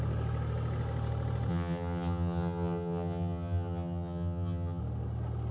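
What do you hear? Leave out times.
Mahindra 265 DI tractor's three-cylinder diesel engine running steadily as it pulls a scraper through loose sand.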